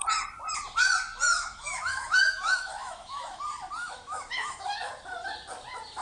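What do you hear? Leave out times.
A litter of puppies whining and yipping over and over while being hand-fed, many short calls that rise and fall in pitch and overlap one another.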